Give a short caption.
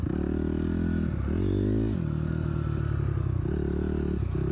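2006 Honda CRF250R's four-stroke single-cylinder engine heard from on board, ridden at low speed through warm-up turns, the throttle opened and eased so the revs waver.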